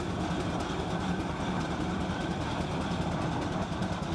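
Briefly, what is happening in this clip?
Steam showman's engine running along a road: a steady, dense mechanical noise that holds at an even level without pauses.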